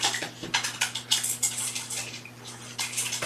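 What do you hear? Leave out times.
Two kittens eating dry kibble from one bowl: irregular crunching and kibble clicking against the bowl, coming in quick clusters with short pauses between. A steady low electrical hum runs underneath.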